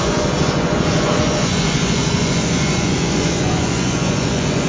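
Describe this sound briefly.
Steady machinery noise in an aluminium truss workshop.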